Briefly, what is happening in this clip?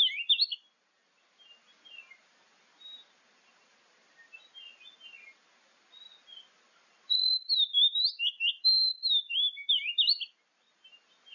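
Oriental magpie-robin singing: three loud, fast phrases of high notes that sweep down and up.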